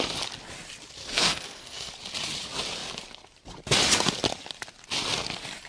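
Footsteps crunching through dry fallen leaves at a slow, even walk, one crunch a little more than once a second, with a soft rustle between steps.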